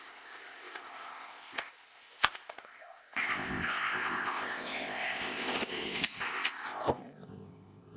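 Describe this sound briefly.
Skateboard wheels rolling on concrete, with a couple of sharp board clacks.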